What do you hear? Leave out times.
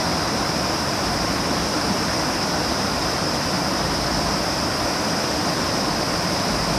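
A steady, even rushing noise with a constant high-pitched whine running through it, at an unchanging level.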